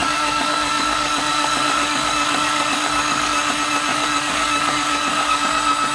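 Toyota 2JZ inline-six being cranked over on its starter with the cam covers off to push oil up to the cylinder head: a steady starter whine with evenly spaced pulses as the engine turns over.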